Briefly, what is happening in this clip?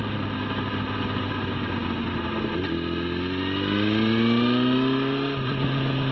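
Motorcycle engine at speed on a race track, its revs falling and rising with throttle and gear changes.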